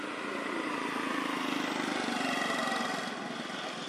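Small motorcycle engine running, growing louder for about two seconds in the middle, then easing off.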